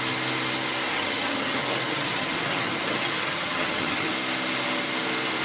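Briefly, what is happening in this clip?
LeisuWash touchless automatic car wash machine running: a loud steady hiss with a motor hum.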